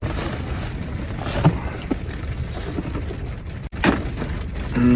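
Steady low rustle of strong wind against the tent, with a few faint ticks and one sharp click about four seconds in as a plastic egg box is opened.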